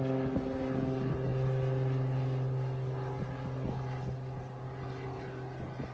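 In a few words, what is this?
propeller airplane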